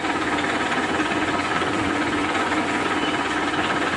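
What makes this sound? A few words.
milling machine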